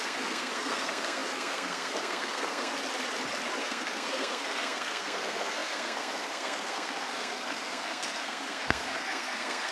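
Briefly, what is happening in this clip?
Shallow rocky stream running over stones in small cascades, a steady rush of water.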